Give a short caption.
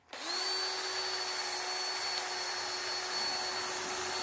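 Motor of a Makita cordless threaded-rod cutter running with a steady whine.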